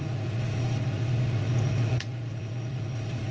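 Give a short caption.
Steady low electrical hum.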